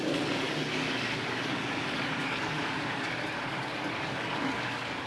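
Cooking water poured from a pot of boiled peas into a kitchen sink, draining them: a steady splashing rush that eases a little near the end.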